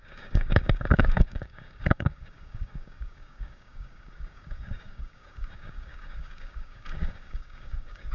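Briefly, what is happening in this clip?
Bicycle ridden fast over a rough trail: wind buffeting the microphone.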